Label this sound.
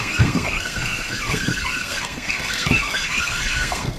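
fishing reel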